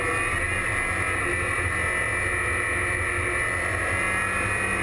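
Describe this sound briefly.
Porsche 944 race car's four-cylinder engine heard from inside the stripped cabin, running hard at racing speed, its revs climbing and falling back again and again.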